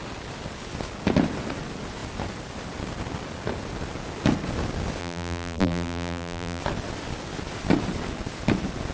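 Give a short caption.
Fireworks display.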